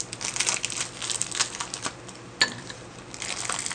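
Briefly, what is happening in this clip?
Plastic ice-cube bag crinkling and crackling as ice cubes are squeezed out of it and knock into a glass of tea.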